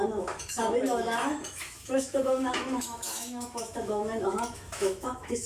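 Cutlery clinking against dishes and pots while people talk at the table.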